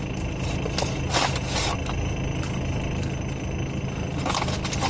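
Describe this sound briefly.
Paper bag and wrappers rustling in a few short bursts.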